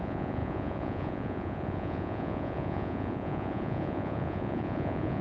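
British Rail Class 50 diesel locomotive's English Electric 16CSVT V16 engine idling, a steady, even running sound.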